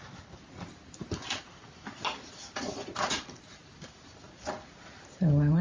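Scattered light clicks, taps and paper rustles as patterned paper is positioned and cut on a sliding-blade paper trimmer.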